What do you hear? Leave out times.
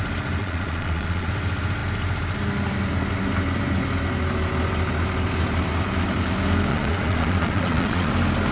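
New Holland C185 rubber-track skid steer's diesel engine running steadily, its note shifting several times as the machine is worked.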